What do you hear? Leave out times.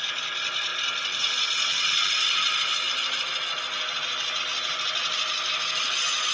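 The sound decoder in an N scale EMD SD7 is playing an EMD 16-cylinder 567C two-stroke diesel prime mover through a tiny 8x12 mm speaker as the model runs along the track.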